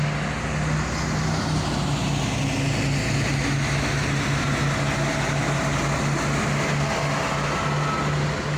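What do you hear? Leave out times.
A Siemens Desiro diesel multiple unit passing through a station, its diesel engine running with a steady, slightly pulsing low drone over the hiss of the wheels on the rails.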